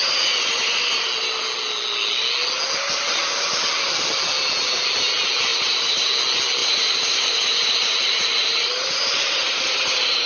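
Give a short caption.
Angle grinder running continuously, its disc grinding the remains of an old exhaust pipe out of a steel flange. The motor's whine dips and recovers again and again as the disc is pressed into the metal.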